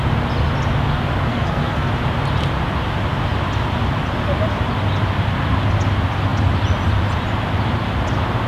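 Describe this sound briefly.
Steady outdoor background noise with a low hum of distant road traffic.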